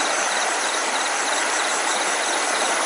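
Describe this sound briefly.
Steady rush of stream water, with insects chirping over it in an even, repeating pulse.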